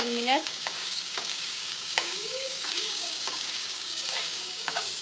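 Diced potatoes sizzling in hot ghee in a frying pan while a metal spoon stirs them, clicking and scraping against the pan now and then over a steady hiss.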